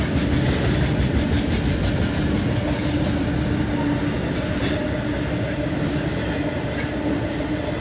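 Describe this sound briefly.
Double-stack intermodal freight train rolling past at close range: a loud, steady rumble of steel wheels on rail.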